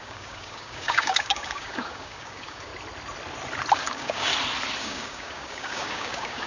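Water trickling and splashing, with a few brief splashes about a second in and again around the middle.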